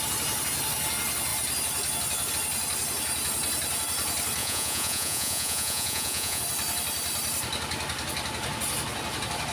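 Engine-driven vertical band sawmill running steadily, its engine giving an even low pulsing under the hiss of the band blade ripping a log lengthwise. The highest part of the hiss thins out about seven and a half seconds in.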